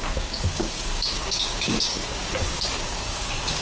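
Battered acacia-flower fritters deep-frying in hot oil: a steady sizzle with scattered sharp crackles.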